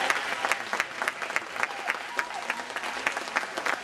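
Spectators applauding steadily, with many separate hand claps heard distinctly.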